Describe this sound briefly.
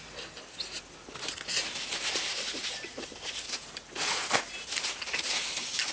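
Close-miked eating sounds: biting into and chewing soft, sticky xue mei niang (cream-filled glutinous rice mochi), with many small mouth clicks and lip smacks and a few brief hissy bursts.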